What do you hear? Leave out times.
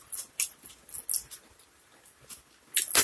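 Cardboard food box being handled close to the microphone: a run of small, quick clicks and taps.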